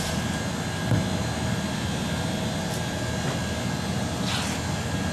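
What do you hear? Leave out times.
Steady machine-like background noise, like fans or air conditioning running.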